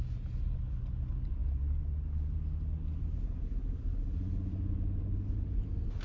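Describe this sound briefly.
Steady low rumble of a car's engine and tyres on a snowy, slushy road, heard from inside the cabin.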